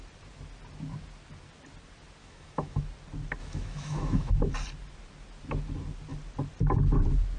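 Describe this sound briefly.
Knocks and bumps of fishing gear and a landing net against a plastic sit-on-top kayak's hull as a freshly caught squid is netted and brought aboard. The sharp knocks come irregularly.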